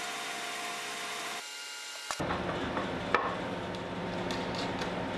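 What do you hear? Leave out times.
Workshop assembly sounds: a cordless drill running in short bursts, with wooden parts knocking and clicking as the frame is put together and clamped. A steady machine hum sits underneath and shifts abruptly several times.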